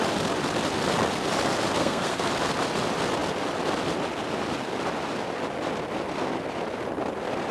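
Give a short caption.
Wind rushing over a helmet-camera microphone on a moving 1987 Suzuki GSX-R 750 motorcycle, with the bike's running and tyre noise beneath.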